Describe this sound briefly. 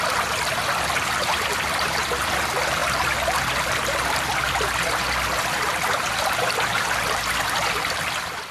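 Steady rush of running water, like a stream or waterfall, with a fine bubbling texture.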